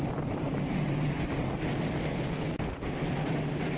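Wind buffeting the microphone on an open ship deck, over a steady low hum.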